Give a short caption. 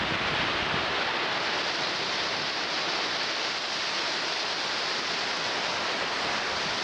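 Sea surf breaking and washing up a sandy beach: a continuous rush of waves, with swells of wash over the sand.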